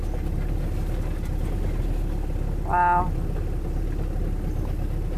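Small motorboat's engine running at a steady, even pitch as the boat cruises along.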